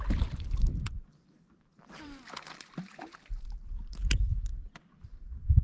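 Water sloshing against a small boat's hull, with a low rumble and a few sharp clicks, the loudest about four seconds in. It drops almost to silence briefly, about a second in.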